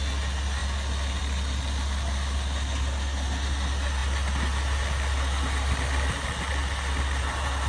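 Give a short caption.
Corded electric drill with a paddle mixer running steadily, stirring grey slurry in a plastic bucket, a continuous motor whine.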